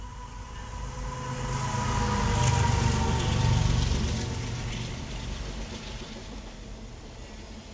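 CSX freight train's diesel locomotives running past close by, their engines' rumble loudest about two and a half to three and a half seconds in with a steady whine that fades as they pass. After that the autorack cars roll by with steady wheel-on-rail noise.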